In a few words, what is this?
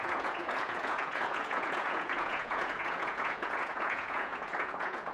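applause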